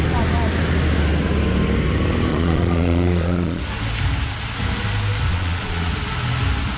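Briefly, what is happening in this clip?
Busy city street traffic: cars and a heavy truck passing close, their engines rumbling louder as they go by, with car horns tooting.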